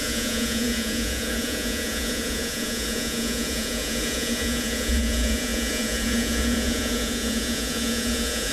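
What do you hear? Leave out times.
Robot-mounted CNC plasma torch cutting steel: the plasma arc makes a steady hiss, with a constant hum underneath.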